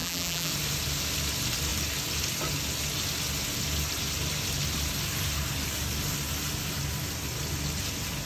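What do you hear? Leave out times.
Chicken strips and sliced onions sizzling steadily in butter in a frying pan over medium heat, with a low steady hum underneath.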